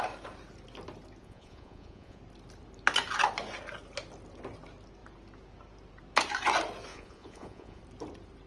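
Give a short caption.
Kitchen work sounds.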